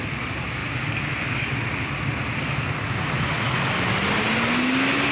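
Road traffic noise, with a vehicle engine rising steadily in pitch as it speeds up over the last two seconds.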